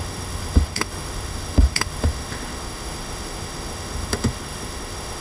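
Computer mouse clicks: two sharp clicks about a second apart, each just after a soft low thump, then two faint clicks in quick succession a couple of seconds later, over quiet room tone.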